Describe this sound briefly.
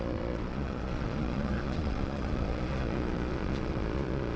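Yamaha RX-King's two-stroke single-cylinder engine running at a steady cruising pitch under way, with wind rushing over the microphone.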